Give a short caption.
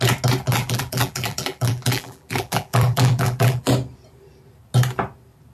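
A green balloon whisk beating eggs and sugar in a glass bowl.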